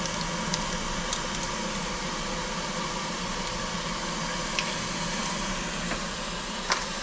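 A steady mechanical hum like a running fan, with a few light clicks scattered through it, the clearest one near the end.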